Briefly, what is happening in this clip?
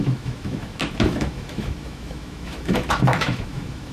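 Cats pouncing and scrambling after a wand toy on carpet and wood floor.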